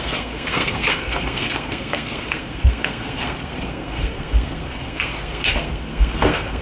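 Scattered light taps, clicks and rustles from handling a metal snake hook and plastic tubs.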